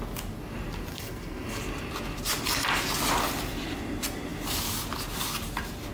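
Pages of a paperback book being turned and smoothed down by hand: soft paper rustles with a few light taps, the loudest rustle about three seconds in.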